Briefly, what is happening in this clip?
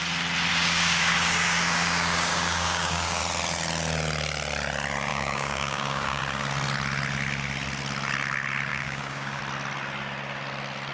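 Van's RV-6A single-engine propeller plane at full takeoff power, its engine and propeller growing steadily louder as it rolls down the runway toward the listener.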